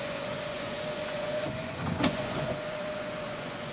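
Power panoramic sunroof of a 2022 Hyundai Tucson closing, its motor drawing the glass panel and sun shade shut together. It is a faint, steady whine with a single click about two seconds in.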